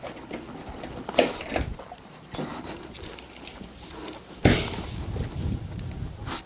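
A few sharp knocks, the loudest about halfway through, and from then on wind rumbling on the microphone.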